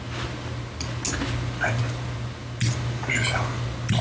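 A few faint clicks from a computer mouse and keyboard, one sharper near three seconds in, over a low steady hum.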